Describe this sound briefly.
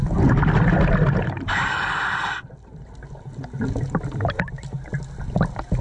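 Scuba diver breathing through a regulator underwater.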